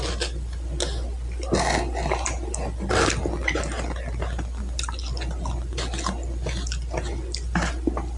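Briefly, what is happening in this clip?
Close-miked mukbang chewing of a mouthful of chimichanga and burrito: irregular wet smacks and mouth clicks throughout, over a steady low electrical hum.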